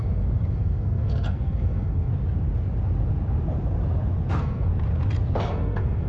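Steady low machinery hum, with a few short metallic clinks from tools and parts being handled on a steel front steering knuckle and hub, the clearest about four and five seconds in.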